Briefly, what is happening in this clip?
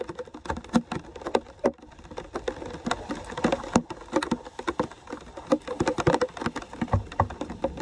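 Floodwater splashing and sloshing in a street gutter as debris is pulled out of a blocked drain grate by hand, with rain pattering on the water: a dense, irregular run of splashes and small knocks.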